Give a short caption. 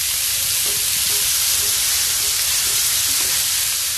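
Zucchini spirals sizzling in a frying pan in olive oil and chicken drippings: a steady high hiss.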